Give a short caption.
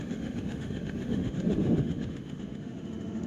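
Diesel engine of a two-wheel walk-behind tractor (power tiller) pulling a loaded trailer, running steadily while driving, with the sound swelling louder a few times.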